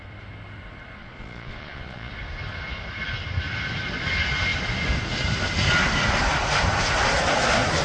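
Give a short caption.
Twin-engine jet airliner at takeoff thrust.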